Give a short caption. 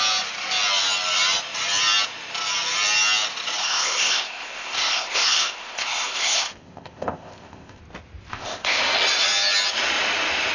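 Hand-held angle grinder with an abrasive disc grinding a steel blade cut from a disc plough, in repeated short passes with brief breaks between them; the motor's whine wavers as the disc is pressed into the steel.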